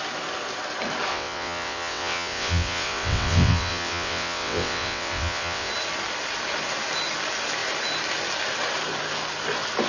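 Minced meat and pumpkin frying in oil in a pan, a steady sizzling hiss as they are stirred with a spatula. A few dull low thumps come near the middle.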